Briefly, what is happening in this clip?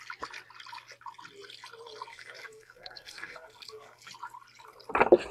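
Antifreeze trickling and dripping from a jug through a funnel into a radiator filler neck while the radiator is topped off.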